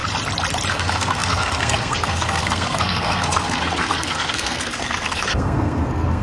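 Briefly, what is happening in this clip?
Outdoor town ambience across three shots.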